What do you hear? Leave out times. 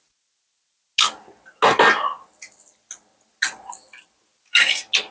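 Close-miked eating sounds.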